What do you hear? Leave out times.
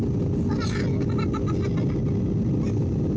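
Jet airliner cabin noise on approach with flaps out: a steady rumble of engines and rushing air.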